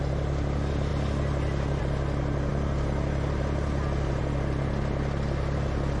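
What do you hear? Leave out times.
Heavy truck engine running steadily, heard from inside the cab with cab rattle, as the truck drives across a harvested corn field.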